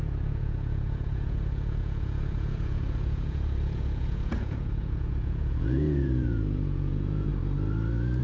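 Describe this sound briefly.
Kawasaki Z900 inline-four motorcycle engine running under way.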